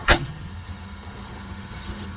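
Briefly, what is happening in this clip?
Steady electric hum and whine from the old elevator's machine-room equipment.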